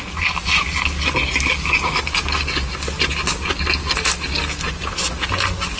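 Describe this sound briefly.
Close-miked chewing of a big mouthful of burger: irregular wet mouth clicks and squelches over a low steady hum, with one sharper, louder click late on.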